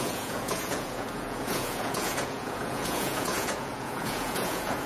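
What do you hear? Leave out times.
Skala Maskon VX-8 automatic fish vaccination machine running, its linear-motor-driven stations clacking rapidly and irregularly over a steady machine hum.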